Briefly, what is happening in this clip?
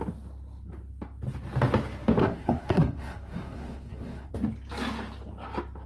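Knocks and clunks of plastic parts being handled on an Indesit condenser tumble dryer as its condensed-water container is pulled out of the top drawer slot. Several longer scraping noises among them.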